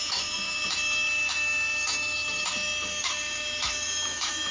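Two-post vehicle lift going up: its hydraulic power unit runs with a steady whine while the lift's safety locks click past each notch, a little under two clicks a second.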